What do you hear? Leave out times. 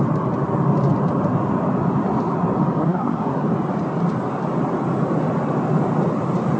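Steady in-flight cabin noise of a Boeing 747-8: a continuous rush of air and engine hum.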